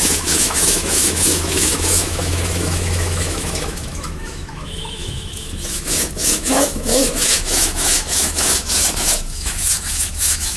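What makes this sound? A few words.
fish scaling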